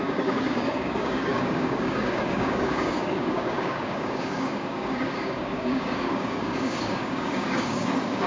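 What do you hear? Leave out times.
Double-stack intermodal freight cars of a CSX train rolling past: a steady rumble and clatter of wheels on rail, with a few brief sharper clanks or squeals from the cars.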